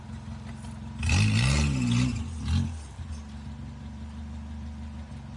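Suzuki off-road 4x4's engine running steadily, with one brief rev that rises and falls about a second in.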